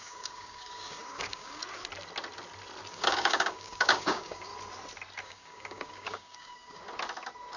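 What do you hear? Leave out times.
Electric motor of a radio-controlled scale rock crawler whining steadily at a high pitch as it creeps over rocks.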